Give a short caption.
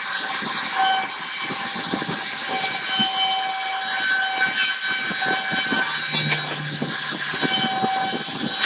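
CNC router spindle running as its bit carves relief patterns into a wooden door panel: a steady whine over the noise of the cut.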